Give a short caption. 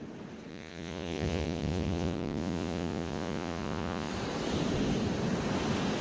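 Ocean surf breaking onto a sandy beach and rocks.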